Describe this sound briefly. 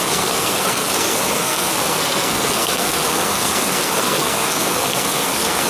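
Steady rainfall: an even hiss that never breaks, with a few faint drop ticks.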